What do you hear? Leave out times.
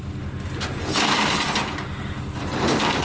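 Pickup truck engine running steadily while the truck sits stuck in deep mud.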